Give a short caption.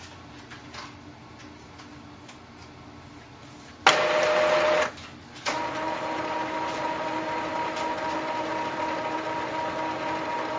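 Epson inkjet printer running a printhead cleaning cycle, its motors whirring in stages.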